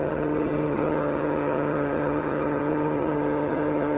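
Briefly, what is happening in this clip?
Motorcycle engine running at steady revs.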